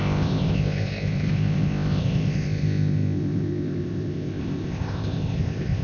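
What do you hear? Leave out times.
Old motorcycle engine running under way, its pitch rising and falling with the throttle.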